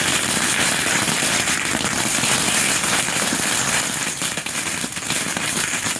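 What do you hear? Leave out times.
Ground-novelty fireworks shaped like toy tanks, spewing sparks and flame with dense crackling, hissing and small pops. A quieter fizz comes first.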